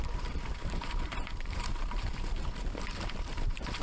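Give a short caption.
A bicycle rolling fast over a loose gravel track, picked up by a camera riding on the bike: a constant rattle of small knocks from the stones, over a low rumble of wind on the microphone.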